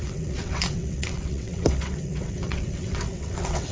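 Handling of a quilted chain crossbody bag: faint rustling and ticks, with one sharp click about two seconds in as its metal turn-lock clasp is opened.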